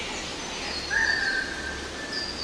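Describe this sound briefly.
Birds calling over a steady background hiss.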